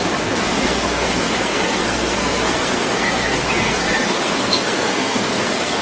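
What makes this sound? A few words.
background noise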